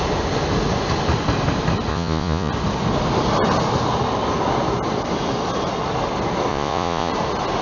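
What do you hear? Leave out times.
Indian Railways passenger coaches rolling past on the track: a steady rumble and rattle of wheels on the rails, with a few brief, faint wheel squeals.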